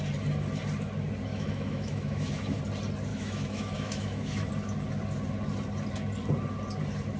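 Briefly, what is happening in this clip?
Shower water running in a bathtub: a steady low hum, with a few drips and small splashes now and then.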